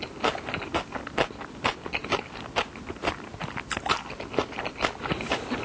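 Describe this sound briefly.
Close-miked chewing of yeolmu (young summer radish) bibimbap: a dense run of wet, crunchy mouth clicks and smacks.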